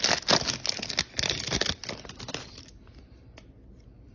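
Wrapper of a Panini Prizm basketball card pack being torn open and crinkled, a dense crackling rustle that stops about three seconds in.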